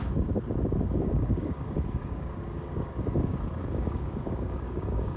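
Wind buffeting the microphone over the steady low running of a motorbike engine, as heard while riding on it.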